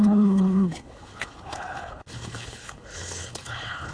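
A long hummed "mmm" of relish from a boy eating, ending about a second in, followed by chewing of crunchy fruit with small clicks and leaves rustling as the fruit is handled.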